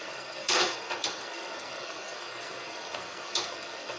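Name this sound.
spoon on pan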